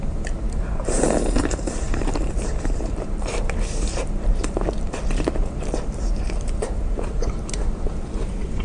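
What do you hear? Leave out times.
Close-miked chewing with wet mouth sounds and smacks while eating boiled shrimp from a shrimp boil.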